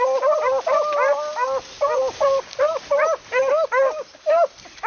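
Beagles baying on a rabbit's trail: a continuous run of short, arched cries from more than one hound, overlapping at several a second, with an occasional longer drawn-out note.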